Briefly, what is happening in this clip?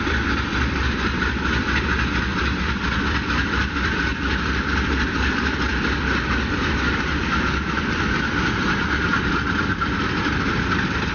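GE C30-7 diesel-electric locomotives passing slowly at close range, their V16 diesel engines running with a steady loud rumble.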